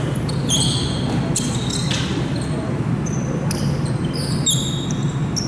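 Basketball shoes squeaking on a hardwood gym floor in many short, high squeaks, with a few thuds of a basketball bouncing, over the steady low hum of a large hall.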